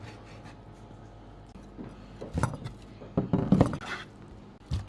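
A few irregular clinks and knocks of kitchenware, with a cluster of them a little after the middle and a single knock near the end, during meat preparation.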